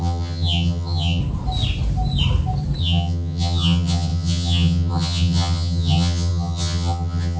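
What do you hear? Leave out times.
Chickens nearby.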